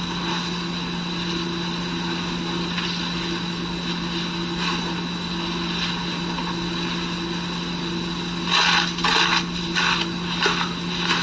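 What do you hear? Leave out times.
Steady low hum under hiss.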